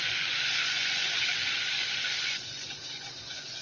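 Ghevar batter frying in hot oil in a deep aluminium pot, a dense, steady sizzle as the batter froths up. It drops suddenly to quieter crackling about two and a half seconds in.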